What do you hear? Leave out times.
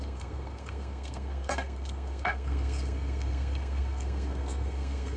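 Mukbang eating sounds: a ladle scooping broth from a glass dish.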